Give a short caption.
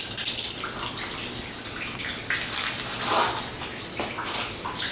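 Water running and splashing down a rock face inside a basement.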